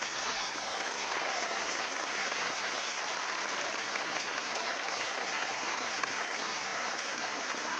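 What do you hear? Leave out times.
A crowd clapping steadily.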